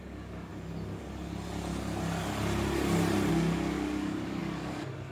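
A motor vehicle passing by: its engine and road noise swell to a peak about two and a half seconds in, then fade away.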